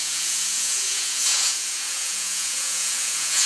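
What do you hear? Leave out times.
Compressed air hissing from a hose nozzle as it blows dust out of a plasma TV's circuit boards, in uneven gusts.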